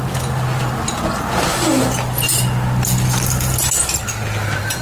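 Footsteps on a floor littered with rubble and broken debris: scattered crunches and light clinks, with a few sharper ones in the second half.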